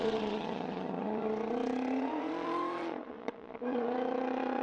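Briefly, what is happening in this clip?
Sports car engines accelerating hard through the gears: the engine note climbs and drops back at each upshift. There are three runs.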